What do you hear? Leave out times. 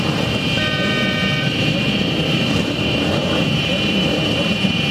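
A large group of motorcycles running and revving together, engine pitches rising and falling over one another.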